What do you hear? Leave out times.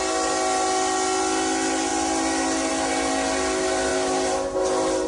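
CSX diesel locomotive's multi-note air horn sounding four blasts.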